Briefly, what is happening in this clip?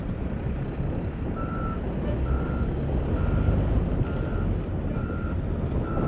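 Diesel engines of a military rough-terrain forklift and trucks running.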